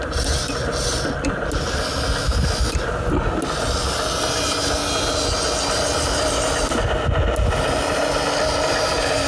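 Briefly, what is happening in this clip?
LGB G-scale diesel shunting locomotive running, its Massoth sound decoder giving a steady diesel engine sound over the motor and gear whine. There are several spells of hiss and scattered sharp clicks.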